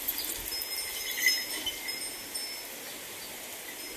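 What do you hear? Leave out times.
Countryside ambience of small birds chirping over a steady hiss.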